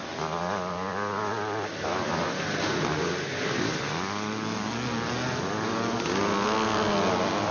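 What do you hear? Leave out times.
Several vintage twinshock motocross bikes racing, their engines revving up and dropping back again and again as riders change gear, with more than one engine heard at once.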